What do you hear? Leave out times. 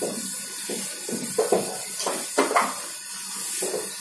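Whiteboard eraser rubbed back and forth across a whiteboard in repeated, irregular wiping strokes, a few of them sharper and louder.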